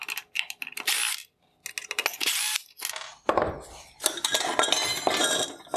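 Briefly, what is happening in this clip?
Screwdriver clicking on the small Phillips screws of an H11 halogen headlight projector.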